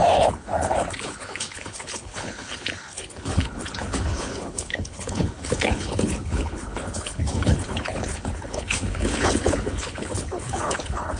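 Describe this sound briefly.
Very young Dalmatian puppies faintly squeaking and grunting.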